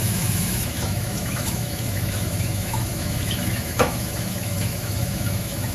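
Kitchen faucet running steadily into a stainless steel pot in a steel sink as a block of pork belly is rubbed and rinsed by hand under the stream, a step to wash off the pork's smell. A single sharp knock sounds about four seconds in.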